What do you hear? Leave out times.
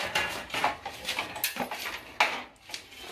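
Irregular metal clinks, clatter and scrapes of hand tools against scooter parts during disassembly.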